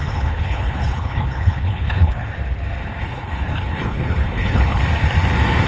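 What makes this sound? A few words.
wind noise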